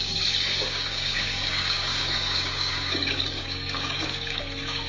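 Water falling and splashing in a miniature aquaterrarium waterfall, a steady rushing hiss that cuts off suddenly near the end.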